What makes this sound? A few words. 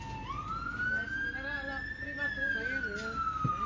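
siren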